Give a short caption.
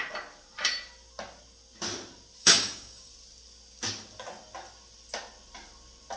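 A metal spoon clinking and tapping against a small saucepan as crushed garlic is scraped off into it and stirred: irregular sharp clinks.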